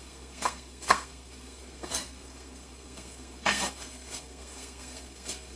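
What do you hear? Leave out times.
A kitchen knife chopping garlic on a wooden cutting board.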